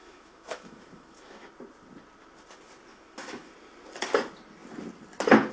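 Plastic cling film from a Wafa box being pulled off and handled over a glass bowl: a few short crackling rustles, the loudest near the end.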